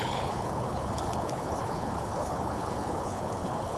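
MSR Reactor canister stove's gas burner running under a pot of broth, a steady low rushing hiss. A few faint ticks come about a second in.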